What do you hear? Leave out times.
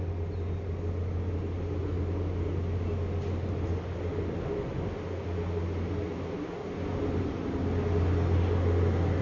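Steady low drone of a cruise ship's machinery, with an even hiss over it.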